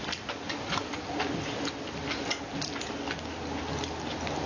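People chewing close to the microphone, green onion kimchi among the food: an irregular run of small wet mouth clicks and smacks, several a second.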